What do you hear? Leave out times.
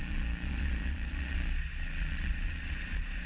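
Cruiser motorcycle engine running under way, its pitch climbing and dropping several times as the rider works the throttle and gears, with heavy wind buffeting on the bike-mounted microphone.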